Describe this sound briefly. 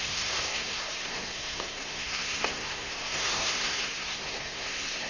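Sliced onion, garlic, ginger and chopped chili sizzling in sunflower oil and citrus juice in a non-stick frying pan on high heat, stirred with a wooden spoon, with a few light taps and scrapes of the spoon on the pan.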